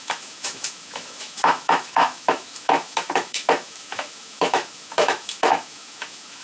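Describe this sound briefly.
Metal spoon clinking and knocking against the side of a bowl while a thick sauce is stirred.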